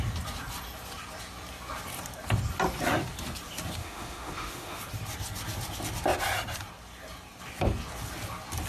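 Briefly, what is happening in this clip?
Knife work and handling of dry-aged beef rib roast on a wooden cutting board.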